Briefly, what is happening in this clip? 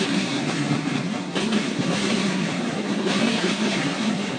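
A freight train's cars rolling past, steel wheels clacking steadily over the rail joints above a continuous rumble.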